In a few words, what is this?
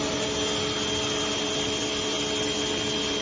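pressure washer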